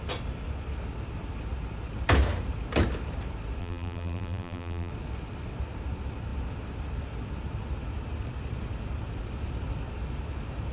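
Steady low rumble of idling vehicle engines, with two loud bangs a little over two seconds in, about half a second apart.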